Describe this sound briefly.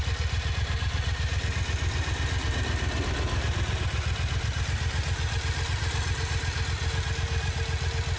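Triumph Bonneville America LT's 865cc air-cooled parallel-twin engine idling steadily.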